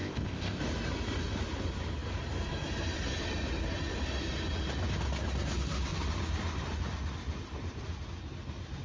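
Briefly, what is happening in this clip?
Norfolk Southern freight cars rolling past at close range: a steady rumble and clatter of wheels on rail joints, with thin high squealing tones from the wheels at times.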